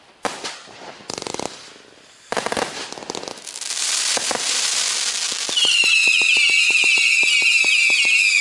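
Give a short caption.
Klasek 'Fireworks show 268' firework battery firing.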